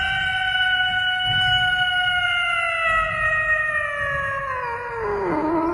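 Domestic cat giving one long, loud yowl, held for about six seconds and slowly falling in pitch. It wavers and trails off near the end.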